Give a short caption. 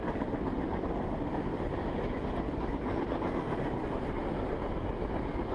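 A long freight train of loaded trash-container flatcars rolling past close by.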